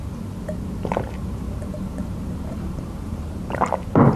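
Water drunk from a glass: a faint swallow about a second in, then a few louder mouth sounds near the end.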